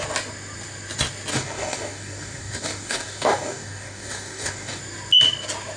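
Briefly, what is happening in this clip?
Kitchen knife slicing bell peppers on a cutting board: irregular taps and knocks of the blade against the board as strips are cut.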